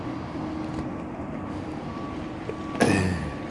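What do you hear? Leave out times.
Steady hum of a motor vehicle engine running nearby over street background noise.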